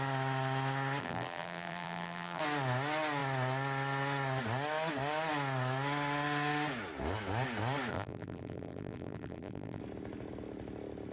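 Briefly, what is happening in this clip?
Chainsaw cutting into a tree trunk under load.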